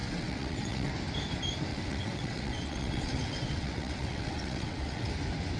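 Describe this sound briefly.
Train running past: a steady rumble of wheels and coaches on the rails, unbroken throughout.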